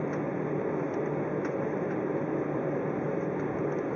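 Cabin noise of an Embraer 190 on its takeoff roll: a steady, even rush from its wing-mounted GE CF34-10E turbofans mixed with the rolling of the wheels on the runway.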